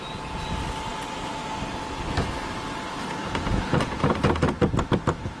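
A quick run of about ten sharp knocks or taps, about six a second, lasting roughly two seconds. It is preceded by a couple of single knocks, over a steady background noise with a faint steady tone.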